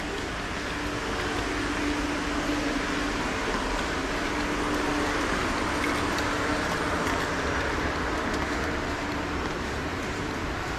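Steady background hum and hiss of an MRT station concourse, with a faint, unchanging low tone running through it and no distinct events.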